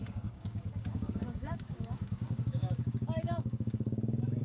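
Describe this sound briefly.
A small engine running steadily, with a fast even pulse and a low hum, while people talk over it.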